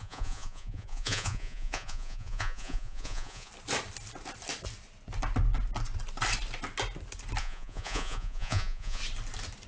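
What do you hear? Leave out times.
Upper Deck Artifacts hockey trading cards being handled and sorted: irregular rustling, sliding and light clicks as cards are picked up, shuffled and set down.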